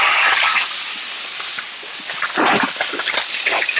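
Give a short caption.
Lamb chops sizzling in hot oil in a cast iron skillet.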